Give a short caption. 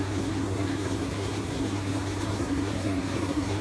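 Self-propelled brick-making machine running: a steady engine drone with a constant hum that holds the same pitch throughout.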